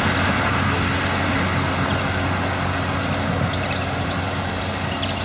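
Steady low engine drone from a distant motor, slowly fading, over faint outdoor background noise.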